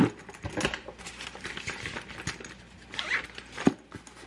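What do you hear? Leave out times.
Soft insulated lunch boxes being packed and zipped shut: irregular knocks of plastic containers and ice packs going in.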